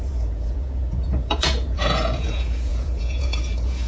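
A long metal spoon stirring beans and liquid in a stainless steel stockpot, with one sharp clink of metal on the pot a little under one and a half seconds in, over a low steady hum.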